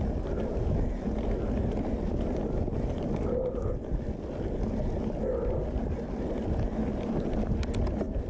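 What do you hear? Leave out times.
Wind buffeting the bike-mounted camera's microphone over the rumble of mountain-bike tyres rolling on a dirt track: a steady, loud, low noise with no pauses.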